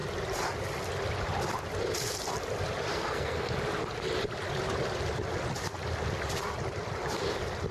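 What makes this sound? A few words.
footsteps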